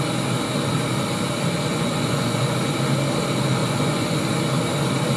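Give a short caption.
Gas canister stove burning at a high flame under a stainless steel pot of water that is heating toward the boil: a steady, even rushing hiss.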